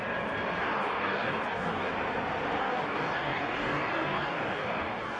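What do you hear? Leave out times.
Jet engines of a Boeing 747-400 airliner on final approach, a steady loud rush.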